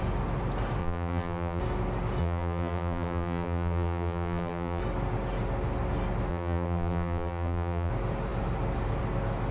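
John Deere 8R tractor's six-cylinder diesel engine idling steadily, with a constant pitched hum over the low rumble. A light click about seven seconds in.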